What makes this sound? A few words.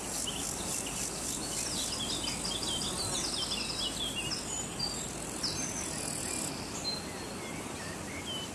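insects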